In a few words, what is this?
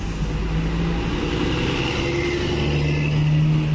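bus engine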